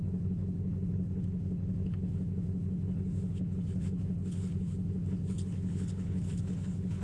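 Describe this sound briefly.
Vehicle engine idling steadily at close range.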